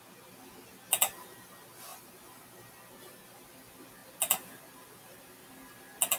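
Three computer mouse clicks, each a quick double snap of press and release, spaced well apart over a faint hiss: edges being picked one by one in CAD software.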